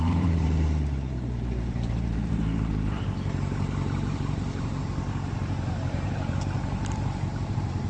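A C7 Corvette's V8 engine starting up at close range: it catches with a loud flare of revs, eases back within about a second and settles into a steady idle.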